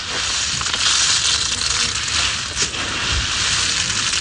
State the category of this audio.
Soundscapes > Nature